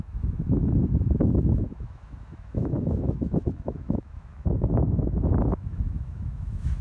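Wind buffeting the microphone in three strong gusts with short lulls between them, easing to a lower, steadier rumble near the end.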